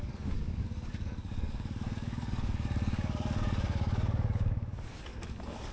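Small motorcycle engine running at low revs with a fast, even pulse. It grows louder over a couple of seconds, then drops away about five seconds in.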